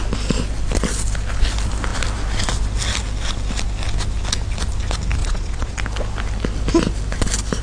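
A cat gnawing and crunching on a dried chew stick held in its paws, in short irregular crunches.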